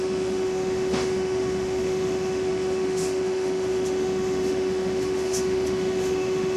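Electric pedestal fan running: a steady hum with one constant tone over airy noise, with a few faint ticks.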